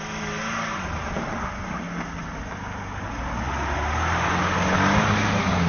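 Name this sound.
car engine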